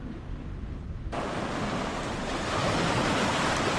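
Sea waves washing onto a beach, with wind rumbling on the microphone; about a second in the sound jumps abruptly to a louder, steady surf hiss.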